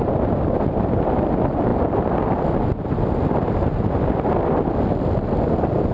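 Steady, loud wind rush from airflow buffeting the microphone of a camera mounted on a flying model aircraft, with a faint steady high whine over it.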